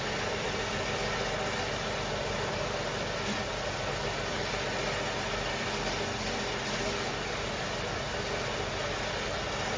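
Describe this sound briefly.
A machine running with a steady hum.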